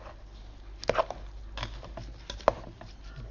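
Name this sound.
rice paddle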